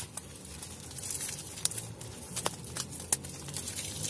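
Hands handling a shrink-wrapped album package and pulling at its clear plastic wrap, giving a few sharp crackles and taps.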